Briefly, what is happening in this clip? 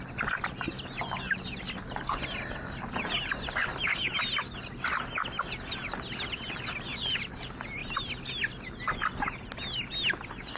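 A flock of chickens clucking, with many short, high calls in quick succession.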